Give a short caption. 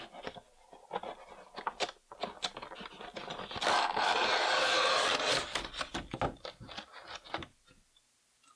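Cardboard window box and plastic blister tray of an action-figure set being handled and opened: a run of crinkles, taps and scrapes.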